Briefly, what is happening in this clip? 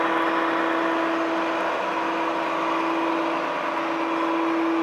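Volvo FM high-reach fire truck's diesel engine running steadily with a steady whine while it powers the hydraulic aerial boom.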